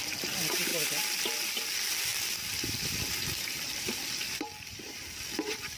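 Sliced onions sizzling as they fry in hot ghee in a large aluminium pot, stirred with a metal spoon that scrapes and clinks against the pot a few times near the end. The sizzle grows quieter about four and a half seconds in.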